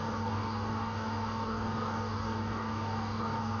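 Steady background hum and hiss with a few constant low tones, unchanging throughout and with no distinct events.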